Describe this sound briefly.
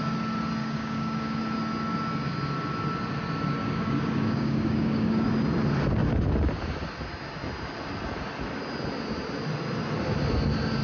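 Atlas Copco GA 11 FF direct-drive screw air compressor running loaded, its 11 kW electric motor and screw air end humming steadily with a higher whine as it builds pressure in the air tank.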